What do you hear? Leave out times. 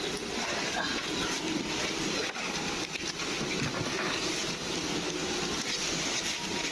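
Wind buffeting the microphone.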